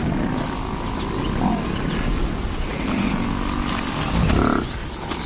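Cape buffalo grunting low a few times, with a fine crackle of dry grass as they graze.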